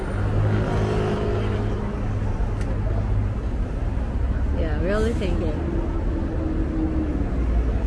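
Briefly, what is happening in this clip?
Road traffic on a busy city street.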